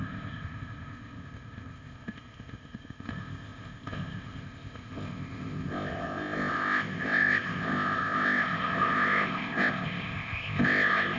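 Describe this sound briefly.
Yamaha motocross bike engine revving up and down as it is ridden round a dirt track, with the pitch climbing and dropping again and again through the gears.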